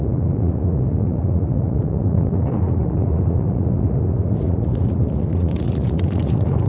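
Loud, steady low rumble. A crackling hiss joins it about four and a half seconds in.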